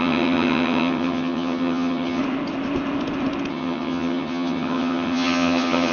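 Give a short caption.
A silicone spatula stirring and scraping blended banana chips into melted butter and sugar in a stainless steel saucepan, over a steady hum.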